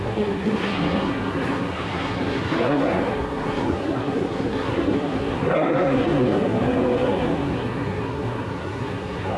Villa Arson, Avenue Stephen Liegeard, Nice, France - Hallway ambience, voices and footsteps
A group of children in a room nearby, someone whistling, people talking and walking, dropping things somewhere down the corridor.
The walls, floors and ceilings are all made of concrete so reflects sound very well.